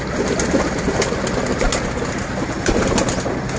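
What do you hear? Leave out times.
Domestic pigeons cooing, a continuous low murmur.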